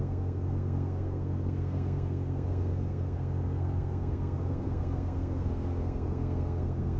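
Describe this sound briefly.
2006 Ducati Monster 620's air-cooled L-twin engine running steadily at cruising speed, its pitch holding nearly level throughout.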